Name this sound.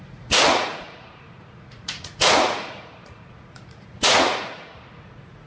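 pistol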